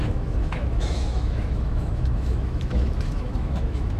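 An engine running steadily in the background, a low, even rumble, with a brief hiss about a second in.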